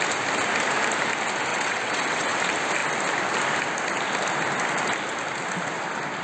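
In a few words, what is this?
applause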